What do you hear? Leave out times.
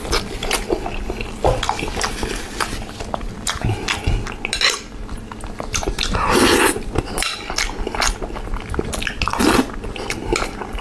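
Close-miked eating: a person chewing and biting mouthfuls of saucy crayfish tails and rice.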